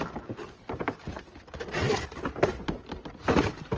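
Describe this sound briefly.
A cardboard toy box with a clear plastic window is handled and opened by hand.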